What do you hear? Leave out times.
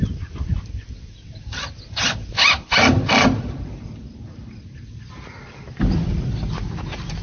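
A hand rubbing and knocking against an upright PVC pipe.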